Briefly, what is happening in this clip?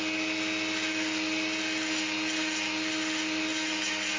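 Dremel rotary tool running at a steady speed, a constant motor whine, while a needle file is held against the pin spinning in its chuck, rasping the pin's rounded nail head flat.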